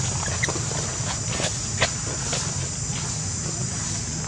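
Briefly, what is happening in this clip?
A steady, high-pitched chorus of insects chirring over a low background rumble.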